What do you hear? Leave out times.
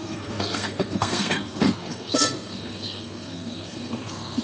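Small birds chirping on and off, with a few sharp clinks of cutlery on dishes.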